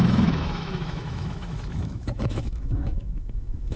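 Brand-new Tohatsu 6 hp outboard motor idling steadily on its first start, being run in with its lower unit in a tub of water.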